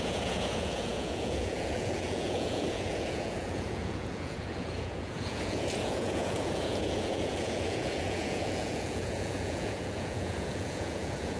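Fast river current rushing over shallows and a white-water run: a steady rush of water that swells a little now and then.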